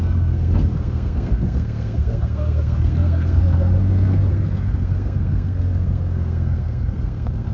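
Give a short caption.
A car's steady low engine and road drone heard from inside the cabin as it drives, with voices faintly underneath.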